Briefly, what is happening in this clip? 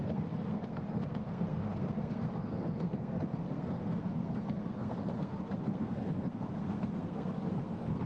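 Riding aboard a 7¼-inch gauge miniature steam railway train: the steady rumble of the passenger cars' wheels running on the track, with scattered light clicks.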